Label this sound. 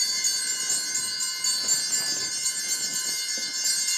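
bell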